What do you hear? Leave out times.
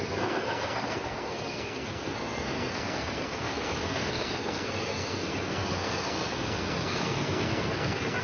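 Double-stack container well cars of a freight train rolling past at speed, with a steady rumble and clickety-clack of wheels over the rail joints. Faint high wheel squeal comes and goes.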